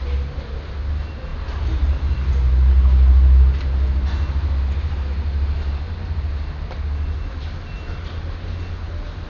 Keelung, Taiwan - Train traveling through
Train traveling through, Sony PCM D50 + Soundman OKM II
台北市 (Taipei City), 中華民國